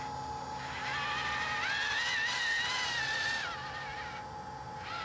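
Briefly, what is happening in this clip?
Electric track-drive motors and gearboxes of a radio-controlled track loader whining in repeated bursts as it is driven, the pitch rising and falling with speed.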